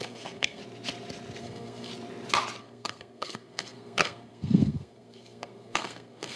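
A deck of cards being shuffled by hand, a quick, irregular series of soft clicks and slaps as the cards are pulled through. There is a soft low thump about four and a half seconds in.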